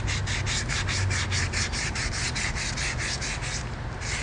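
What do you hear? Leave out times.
Hand sanding along the edge of a polyurethane quarter-window louver, steady quick back-and-forth scraping strokes, scuffing the tape line so the 3M mounting tape will adhere.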